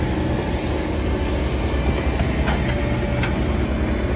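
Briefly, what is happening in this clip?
Bucket truck's engine and hydraulic system running steadily while its boom is worked from the bucket's control valves: a low engine drone with a higher steady whine, and a few light clicks.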